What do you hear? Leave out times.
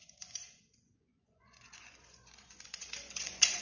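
A thin metal blade scraping the edge of a white slate pencil bar: bursts of short, scratchy scraping strokes with brief pauses between them, as chalky shavings flake off.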